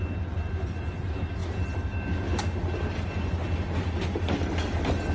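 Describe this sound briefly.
Freight train rolling past a grade crossing, its wheels clicking over rail joints and the crossing.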